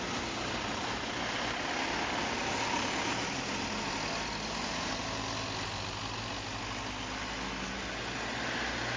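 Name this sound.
van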